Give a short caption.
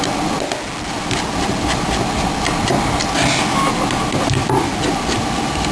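Scattered light clicks and scrapes of a small precision screwdriver working the tiny screws out of a portable media player's metal hard-drive shield, over a steady background hiss.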